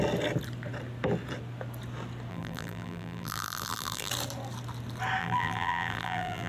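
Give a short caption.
Close-up crunching and chewing of a fried pork lumpia spring roll: many sharp, crisp bites and chews through the first two-thirds.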